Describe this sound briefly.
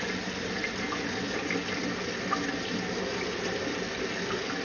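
Homemade Tesla disc turbine built from recycled CDs, driven by faucet water pressure, running steadily with water rushing through it and a whirring hum.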